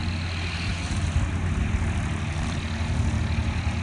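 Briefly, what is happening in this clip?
John Deere skid steer's diesel engine running steadily while its 72-inch skid steer rotary mower cuts through tall grass.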